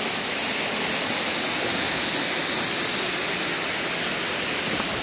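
Little North Fork Falls pouring into its plunge pool: a steady, even rush of falling water. A brief knock near the end.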